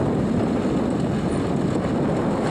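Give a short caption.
John Deere tractor's diesel engine running under load as it pulls a reversible plough, slowly growing louder as it nears.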